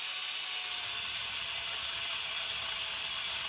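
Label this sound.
angle grinder chainsaw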